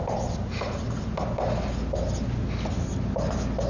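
Dry-erase marker writing on a whiteboard: a scatter of short squeaks and taps as the strokes are drawn, over a low steady room hum.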